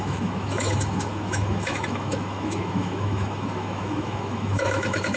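Soft wet clicks and taps of fingers spreading thick masala paste over a taro leaf on a steel plate, scattered through, with a quick run of about ten clicks about four and a half seconds in.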